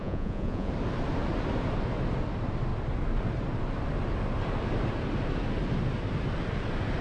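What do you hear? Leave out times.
Ocean surf breaking and washing up the sand, mixed with strong wind buffeting the microphone.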